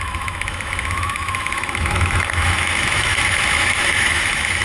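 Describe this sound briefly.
Wind rushing over and buffeting the camera's microphone during a descent under an open parachute canopy, a steady rumble that slowly swells and eases.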